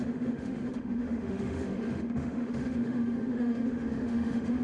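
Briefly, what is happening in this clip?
San Francisco cable car running along its track.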